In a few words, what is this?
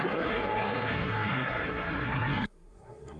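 car engine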